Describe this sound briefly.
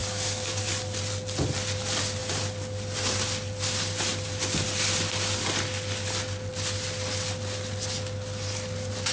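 Thin plastic bag rustling and crinkling as a lamb leg is slid into it and the bag is gathered and handled. A steady low electrical hum with a faint steady tone runs underneath.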